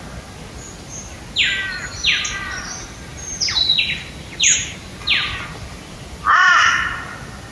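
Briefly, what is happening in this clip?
Forest dawn chorus: many birds giving short, quick, falling whistled notes.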